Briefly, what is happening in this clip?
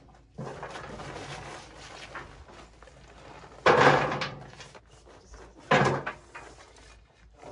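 Bark mulch being unloaded from a pickup bed: a shovel scrapes through the bark and along the bed, with irregular knocks and thumps.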